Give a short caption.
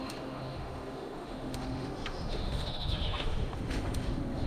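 Outdoor waterside ambience.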